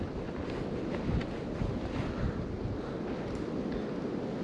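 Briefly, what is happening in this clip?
Steady rush of wind on the microphone.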